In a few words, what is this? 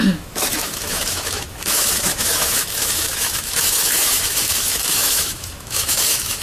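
plastic bag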